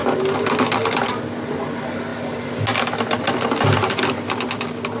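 Quick, light clicks and taps of a makeup brush and eyeshadow palette being handled, in two short flurries, the first at the start and the second about two and a half seconds in.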